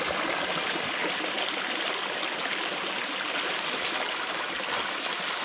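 Small creek running over rocks and a little cascade: a steady rush of flowing water.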